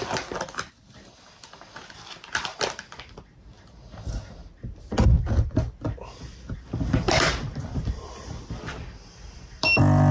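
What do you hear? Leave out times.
Plastic vacuum-seal bag crinkling and rustling as it is handled and fed into a battery-powered PacBak Roam 18 V portable vacuum sealer, with two sharp knocks as the lid is shut.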